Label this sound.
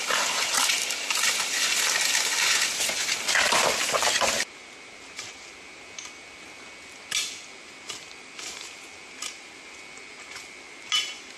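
footsteps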